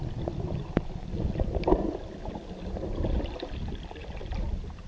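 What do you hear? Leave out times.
Muffled underwater sound from a camera held below the surface.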